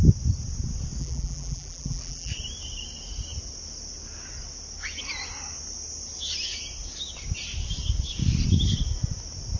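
Insects buzzing in a steady high drone, with a few faint chirps in the middle and low rumbling surges of noise on the microphone now and then, strongest at the start and about three quarters of the way in.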